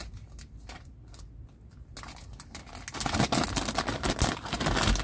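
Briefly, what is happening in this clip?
Small clear plastic bag crinkling as fingers pull it open.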